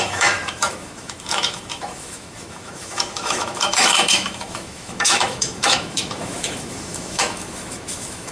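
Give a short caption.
Steel parts clinking and knocking as a bolted bearing bracket of steel plates, threaded rod and nuts is handled and assembled. The clinks come irregularly.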